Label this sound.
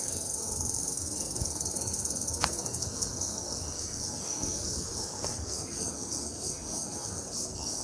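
insects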